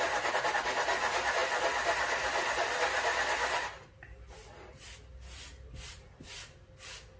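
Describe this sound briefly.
Hands working curd dough in a metal ring mould on a floured wooden cutting board: a click as the ring goes down.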